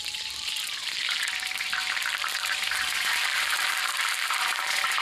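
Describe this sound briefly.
Cooking oil poured onto a hot flat iron griddle (tawa), sizzling and crackling.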